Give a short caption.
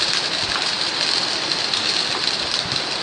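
Potato patties shallow-frying in oil in a nonstick pan: a steady sizzle full of small crackling pops. Occasional louder clicks come as the spatula touches the pan while the patties are turned.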